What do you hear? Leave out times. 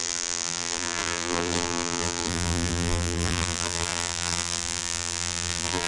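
Wet concrete rushing from a hose down a steel chute into a foundation pit.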